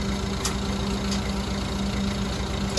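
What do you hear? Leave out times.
Truck engine idling steadily.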